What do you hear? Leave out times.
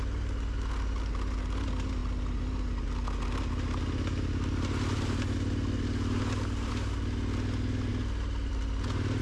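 KTM 1290 Super Adventure R's V-twin engine running steadily under way on a dirt track, its note shifting in pitch a few times as the revs change. Wind and tyre noise rush under it.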